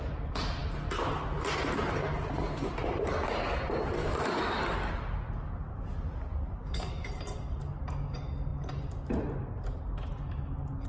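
Metal tools and parts clinking and clattering against each other and the concrete floor, with a louder ringing clank about four and a half seconds in. Lighter ticks and taps follow while a tool is fitted to the engine's crank pulley.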